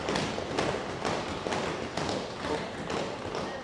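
Members of parliament applauding in welcome: a crowd's dense, irregular claps and thumps, tapering off slightly near the end.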